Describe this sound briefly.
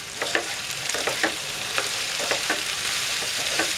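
Chopped okra with dried prawns and onions sizzling in hot oil in a nonstick frying pan, stirred with a spatula.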